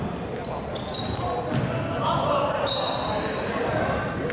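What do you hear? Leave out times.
Voices of players and courtside onlookers talking and calling out throughout, with a basketball bouncing on a hardwood court and other short knocks, in a large sports hall.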